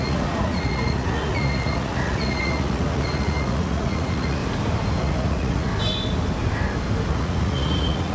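Steady urban road traffic noise, with a short high chirp repeating about every two-thirds of a second through the first half.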